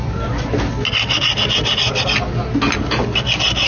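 Rapid rasping, scraping strokes, about seven a second, in a longer burst starting about a second in and a shorter one near the end.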